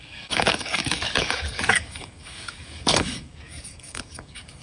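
Small clicks and rustling from handling watch parts and tools: a cluster of light clicks and rustles lasting about a second and a half, then one sharp click, and a few faint ticks near the end.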